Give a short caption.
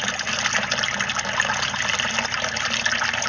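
Water splashing steadily from two PVC drain pipes into an aquaponics fish tank, as both grow beds drain at once in their flood-and-drain cycle.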